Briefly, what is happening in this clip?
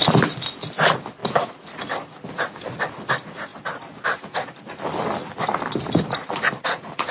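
Dog panting, with irregular clicks and knocks from its movement and the toy.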